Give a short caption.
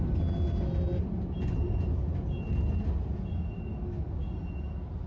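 Electric city bus heard from inside the cabin: a steady low rumble of the ride.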